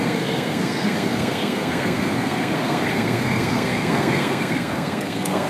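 Steady outdoor background noise, with a bird calling a short rising chirp over and over, about three times a second, through the middle.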